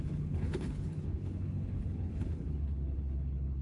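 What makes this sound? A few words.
bus engine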